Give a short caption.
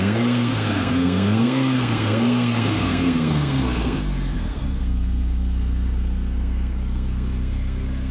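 Chevrolet Spark petrol engine idling.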